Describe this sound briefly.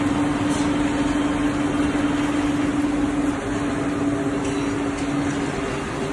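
Steel bar rolling mill running: steady heavy machinery noise from the roll stands and roller conveyors as hot steel bars pass through.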